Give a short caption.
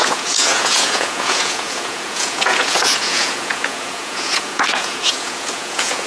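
Rustling and flapping of a paper CD booklet as it is handled and its pages are turned, in several short separate rustles with quieter gaps between.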